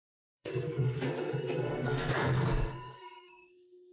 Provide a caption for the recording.
Elevator Sounds - Elevator Stopping
Sound of elevator stopping
Stop, Elevator, Whirring, clicking, Stopping